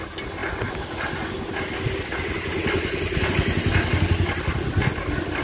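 Wind and road rumble from riding along a paved road, swelling a few seconds in, with faint light clicks throughout.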